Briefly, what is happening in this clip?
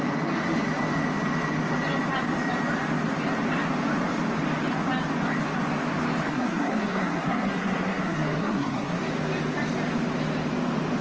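A Montreal Metro Azur rubber-tyred train heard from inside the car as it runs from the platform into the tunnel: a loud, steady running noise that grows slightly louder.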